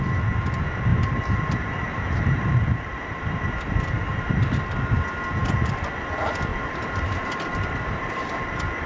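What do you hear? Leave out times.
Steady high whine of jet turbines running on an airfield flight line, with a gusting low rumble of wind on the microphone and a few small clicks.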